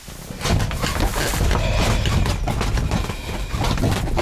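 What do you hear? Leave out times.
Close handling noise: clothing rustling against the microphone, with a few knocks and thumps.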